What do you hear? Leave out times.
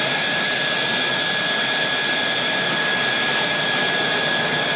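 Mitsubishi F-2 fighter's single General Electric F110 turbofan running steadily during a ground engine run-up. It makes a constant jet rush with a high-pitched whine of several steady tones and no change in power.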